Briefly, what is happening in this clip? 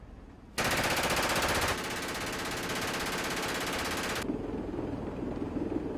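7.62 mm M240 machine gun firing from the aircraft in three bursts.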